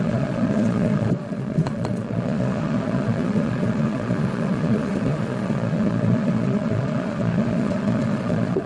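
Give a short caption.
A steady machine hum: a low drone with several held tones that runs on unchanged, with a few faint knocks.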